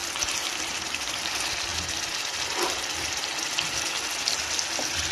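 Marinated chicken leg pieces sizzling in hot mustard oil in a pan: a steady hiss with fine crackling.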